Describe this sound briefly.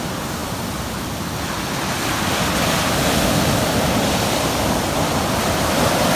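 Ocean surf breaking and washing up a sandy beach.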